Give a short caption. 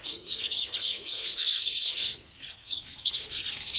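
A dense chorus of many small birds chirping and chattering without a break.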